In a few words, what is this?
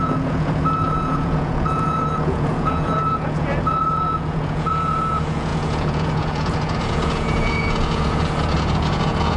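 backup alarm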